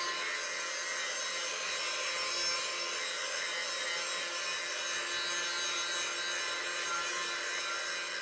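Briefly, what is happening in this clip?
A 1.7 kW angle grinder with a 125 mm Norton Quantum 3 grinding disc grinds mill scale and paint off a steel plate, a loud, steady, harsh grinding with a high whine.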